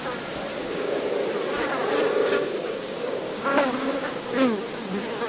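Blowflies buzzing in a steady drone, with a couple of brief swoops in pitch a little past the middle as a fly moves close by.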